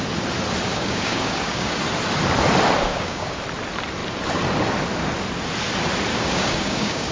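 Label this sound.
ocean waves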